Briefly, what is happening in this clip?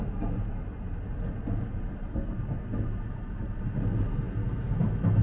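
Running noise of the Nankai 50000-series rapi:t electric train, heard from inside the car at speed.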